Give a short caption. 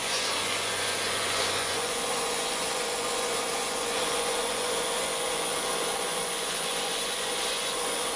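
Band saw running steadily while its blade cuts through a block of wood.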